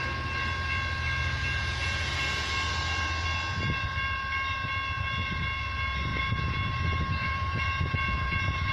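Railroad crossing warning bell ringing steadily while the crossing gates lower, over a continuous low rumble.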